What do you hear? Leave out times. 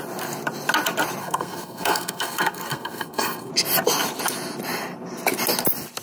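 Irregular clicks and light metal knocks of hand tools and fingers working at the hydraulic oil filter on the underside of a John Deere 2025R tractor, during a hydraulic oil and filter change.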